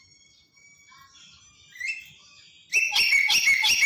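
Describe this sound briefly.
Black-capped lory screeching.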